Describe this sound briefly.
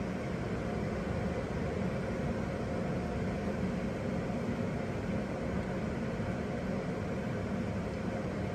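Automatic tunnel car wash working over a car, heard from inside the car: a steady wash of water spray, cloth curtain strips and spinning brushes, over a constant machine hum.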